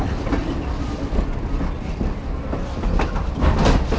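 Railroad train rolling on the track, its wheels clicking and clacking over rail joints above a steady low rumble, with a cluster of louder clacks near the end.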